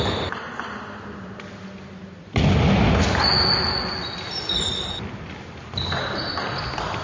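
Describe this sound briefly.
Table tennis rallies: the celluloid-type plastic ball clicking sharply back and forth off the paddles and the table, echoing in a large hall. Several separate points are played, with short pauses between them.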